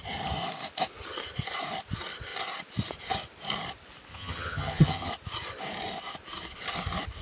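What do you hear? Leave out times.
Knife blade shaving curls down a wooden stick to make a feather stick.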